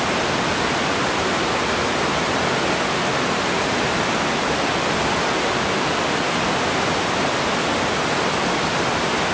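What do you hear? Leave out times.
Small river waterfall: water pouring over a rocky ledge and rushing over stones, a steady, unbroken rush of white noise.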